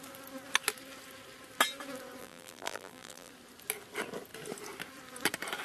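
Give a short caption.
Omelette sizzling in oil in a small pan on a portable gas stove.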